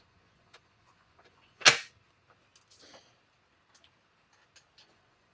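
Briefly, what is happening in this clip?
Jack being put back together by hand: scattered light clicks and knocks of metal parts.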